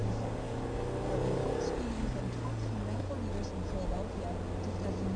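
Steady low drone of a car's engine and tyres, heard from inside the cabin while driving at road speed.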